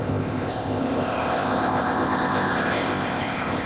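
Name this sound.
sampler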